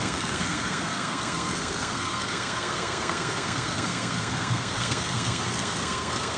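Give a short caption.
Ryko Soft Gloss Maxx soft-cloth car wash running over a car: spinning brushes and water spray make a steady hiss, over a constant machine whine.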